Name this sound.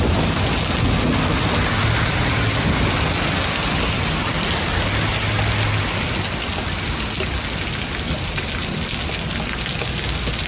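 hail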